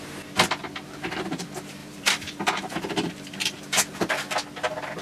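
Irregular clicks, taps and scrapes of hands gripping and working at the Tilgin HG2381 router's plastic case, which is held shut by plastic clips that won't let go.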